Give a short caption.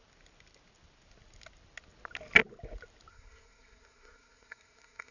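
Muffled underwater water noise picked up by a submerged camera, with scattered sharp clicks and a few louder knocks.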